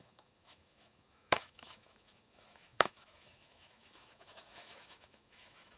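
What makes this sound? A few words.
snap fastener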